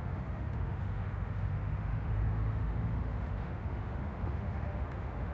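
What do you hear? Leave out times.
Steady low rumble of wind buffeting the microphone, with a few faint, short, high bird chirps scattered through it.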